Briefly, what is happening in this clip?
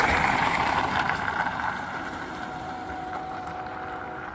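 A car drives across the railroad crossing.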